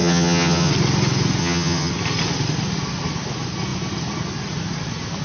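A motor engine running steadily with a low hum, easing off in loudness after about two seconds.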